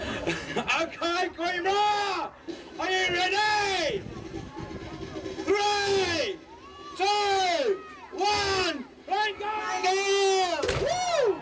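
A high, loud voice repeatedly shouting long wordless calls that each rise and fall in pitch, over crowd noise.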